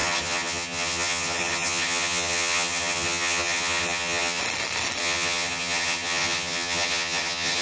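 Lincoln 140 flux-core wire-feed welder arc crackling and sizzling steadily as a bead is laid over a repaired crack in a cast-iron engine block, throwing spatter.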